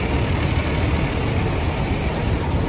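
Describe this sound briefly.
Flatbed tow truck's engine idling steadily.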